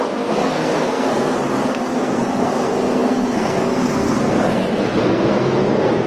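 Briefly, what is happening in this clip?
A pack of dirt-track stock cars' V8 engines running at speed together.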